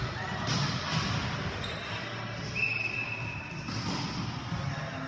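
Volleyball play in a reverberant gym: a ball being struck and thudding, with players' voices and shuffling in the background. A high steady tone sounds about two and a half seconds in and lasts about a second.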